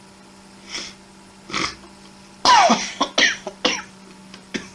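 A man coughing into his hand: a couple of short sounds in the throat, then from about two and a half seconds in a fit of several coughs, the first the loudest.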